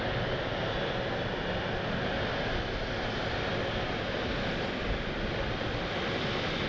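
Qatar Airways Boeing 777's twin GE90 turbofans running at taxi power as the jet rolls past: a steady jet rush with a faint high whine.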